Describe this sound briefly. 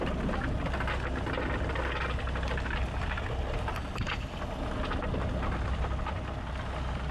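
Fishing boat's inboard engine running steadily with a low hum, with irregular clicks and knocks over it throughout.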